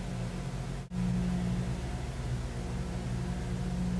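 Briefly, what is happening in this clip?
Steady low hum over faint hiss.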